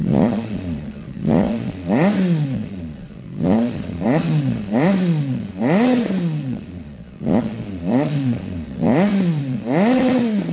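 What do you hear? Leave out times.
Triumph Tiger Sport 660's inline three-cylinder engine, breathing through a catback exhaust with a Black Knight muffler, being blipped on the throttle while standing still.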